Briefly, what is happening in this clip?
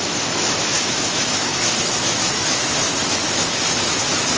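Steady rushing factory-floor noise of a lighter assembly workshop, with no distinct rhythm or tone.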